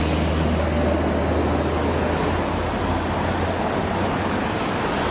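Steady road traffic noise, with a vehicle engine's low drone that fades about halfway through.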